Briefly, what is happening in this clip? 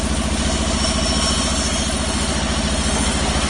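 Vertical band sawmill running steadily as it rips a teak log lengthwise.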